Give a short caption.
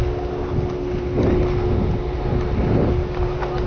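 Mountain bike rolling down a dirt trail, heard as wind buffeting the microphone over a low rumble from the tyres.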